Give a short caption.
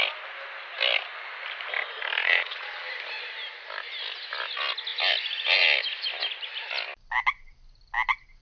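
Frogs croaking.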